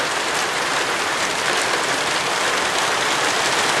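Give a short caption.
Steady rain, an even hiss with no breaks and no single drops or knocks standing out.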